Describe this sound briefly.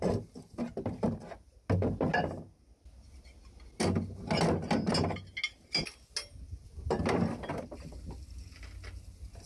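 A stiff brush scrubbing the rusty metal casing of an antique seed planter in quick repeated strokes.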